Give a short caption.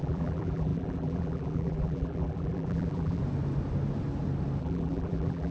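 An engine running steadily at speed, with a constant low drone over a loud rushing noise.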